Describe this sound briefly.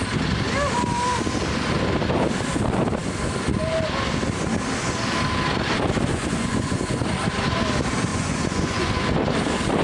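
Technical Park Apollo 2000 Egg Dance ride in full motion, heard from a gondola.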